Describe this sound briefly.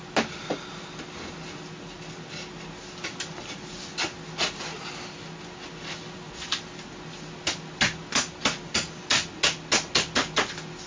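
Two short hissing squirts of expanding spray foam from an aerosol can, with many light taps and clicks between them as the foam is worked into the gaps around a window ledge.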